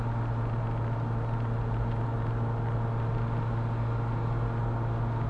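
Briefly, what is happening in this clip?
Convertible car driving along, with a steady low engine hum and road noise heard from inside the car.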